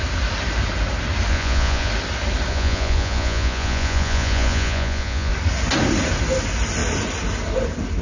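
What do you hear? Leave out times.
A match volcano with sparklers inside, burning fiercely.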